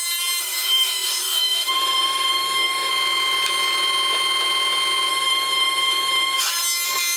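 Jointer running, its spinning cutterhead giving a steady whine as a rough board is fed across it with a push block. The whine grows louder about one and a half seconds in and gives way to a rougher, noisier sound near the end.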